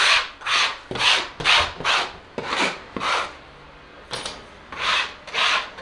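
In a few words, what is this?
scraping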